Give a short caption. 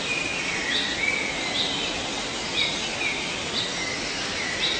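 Nature ambience of many birds chirping and calling over a steady background hiss.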